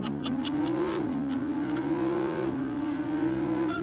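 Audi R8 V10 Plus's 5.2-litre V10 under full-throttle acceleration, heard from inside the cabin. The engine pitch climbs, drops sharply at a quick upshift about a second in, climbs again, shifts up again near three seconds, and climbs once more.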